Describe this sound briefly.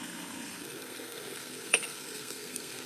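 Metal spoon stirring a maida (all-purpose flour) and water slurry in a small glass bowl.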